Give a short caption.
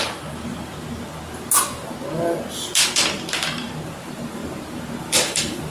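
Sharp snaps and clicks of hand tools cutting and stripping yellow 12-gauge NM electrical cable.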